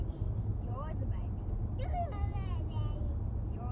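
A child's high-pitched voice in a few short bursts over the steady low rumble of road noise inside a moving car.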